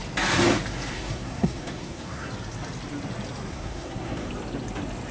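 Tap water running and splashing over a giant clam held under the faucet, with a short loud gush about half a second in.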